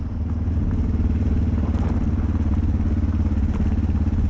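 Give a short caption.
Adventure motorcycle engine running at riding speed on a gravel track, its pitch climbing as it pulls and dropping back at each gear change.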